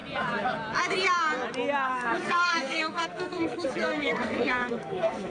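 Several people talking at once, overlapping chatter with no single clear voice.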